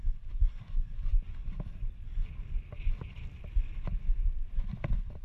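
Fat bike rolling over soft sand, heard through a handlebar-mounted camera: a heavy rumble of wind buffeting and frame vibration, with frequent knocks and rattles from the bike over bumps, and a rushing hiss around the middle.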